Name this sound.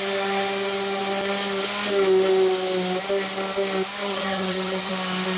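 orbital sander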